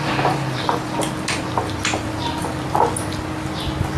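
Slime being kneaded and squeezed by hand in a glass bowl: faint, scattered wet squelches and little sharp clicks, the loudest about three seconds in.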